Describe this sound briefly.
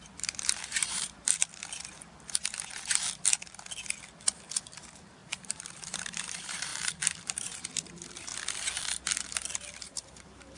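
Repeated bursts of plastic clicking, rattling and crinkling from a 3D-printed PLA Phoenix prosthetic hand being handled and flexed, the printed fingers and joints knocking as the hand closes and opens.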